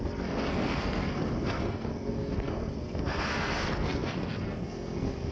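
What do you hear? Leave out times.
Sport motorcycle engine running at a steady cruise with wind rushing over the microphone.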